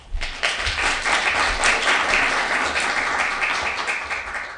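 Audience applauding: a dense patter of many hands clapping that starts about half a second in and fades out near the end.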